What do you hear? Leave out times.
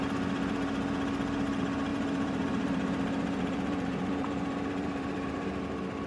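The 2014 Chevrolet Silverado 1500's V6 engine idling, a steady, even hum.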